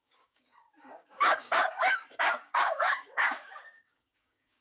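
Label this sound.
dog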